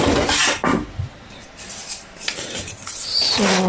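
Rustling and crinkling as a diamond painting canvas and its plastic tool bag are handled, with a sharp click about half a second in. It grows quieter after that, with a few small ticks.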